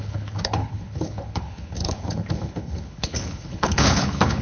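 Hand tools working on metal parts in a car's engine bay: irregular clicks and clanks, with a denser, louder clatter about four seconds in.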